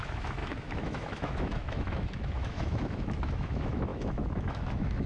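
Heavy wind buffeting on an action camera's microphone at riding speed, with a steady low rumble and a dense run of clicks and rattles from an electric mountain bike's tyres and frame on a rough trail.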